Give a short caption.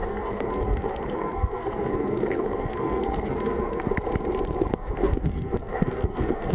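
Steady, muffled underwater noise picked up by a camera held underwater in a waterproof housing, low and even, with a faint steady hum above it.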